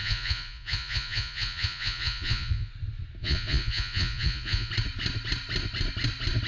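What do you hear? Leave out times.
Specna Arms SA-A20 airsoft electric rifle firing out of a window in long strings of rapid, evenly spaced shots, three strings in all.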